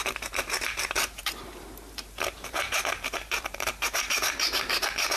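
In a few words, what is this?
file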